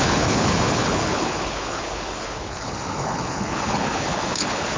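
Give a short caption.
Sea surf and wind.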